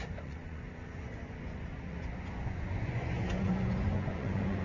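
A motor vehicle's engine running with a steady low hum, growing louder over the second half.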